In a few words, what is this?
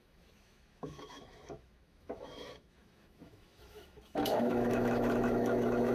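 drill press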